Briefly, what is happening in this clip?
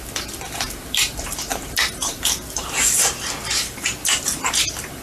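A person chewing smoked chicken close to the microphone, with sharp mouth clicks at irregular intervals.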